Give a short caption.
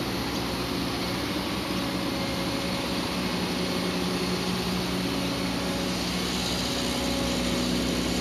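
Diesel engine of a Caterpillar 315D L hydraulic excavator running steadily under load as it digs, swings and dumps into a dump truck, its pitch rising and falling a little with the work.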